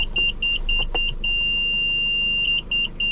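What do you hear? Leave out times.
A car's parking-sensor beeper sounds over the low rumble of idling engines.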